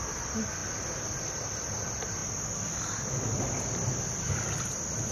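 Insects trilling steadily in a high, unbroken chorus, with faint sloshing of shallow stream water as a wader feels along the muddy bottom.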